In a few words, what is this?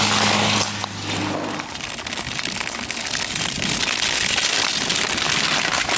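ice skates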